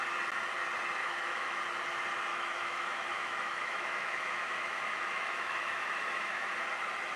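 Hot air brush (blow-dryer brush) running steadily: a rush of blown air with a faint steady motor hum under it.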